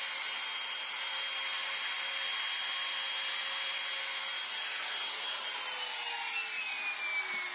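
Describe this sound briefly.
Electric trim router running and cutting into a wooden board, its motor whining at a steady pitch over the noise of the bit in the wood.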